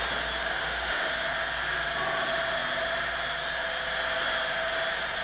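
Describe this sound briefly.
Stainless-steel drum food mixer running, its inverter-controlled electric drive giving a steady whir with one held tone over a constant hiss.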